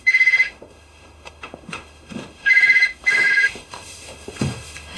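Landline telephone ringing with the British double ring: two trilling double rings, about three seconds apart. A low thump comes near the end.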